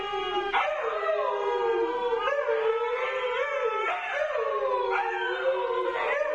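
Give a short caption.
Several Siberian huskies howling together, their overlapping voices gliding up and down in pitch without a break.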